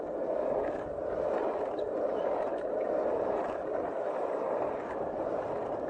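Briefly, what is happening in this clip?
Skateboard wheels rolling over asphalt: a steady rumble that rises and falls slightly in level, with occasional faint clicks.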